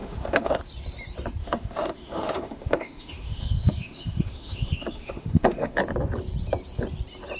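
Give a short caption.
Handling noise from a cordless lawn mower being assembled by hand: rustling of a plastic parts bag and scattered clicks and knocks of plastic handle parts being fitted.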